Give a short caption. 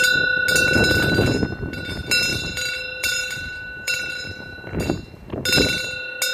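Korean wind bell (pungyeong) struck over and over by its wind-swung clapper, each strike leaving a long, bright ring.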